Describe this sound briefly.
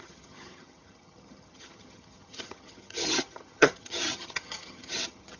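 Leather lace being drawn through the lacing holes at the top of a baseball glove's web while the glove is relaced, in quick short pulls.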